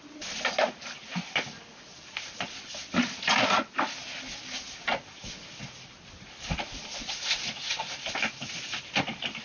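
Irregular soft knocks, bumps and rustles of things being picked up, moved about and set down in a room.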